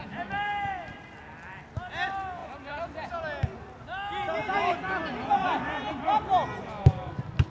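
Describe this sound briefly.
Football players shouting short calls to each other across the pitch, with several sharp thuds of the ball being kicked.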